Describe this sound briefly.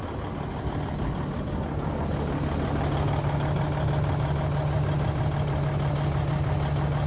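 Cabover semi truck's turbo diesel idling with its engine cooling fan blowing, heard close beside and under the truck.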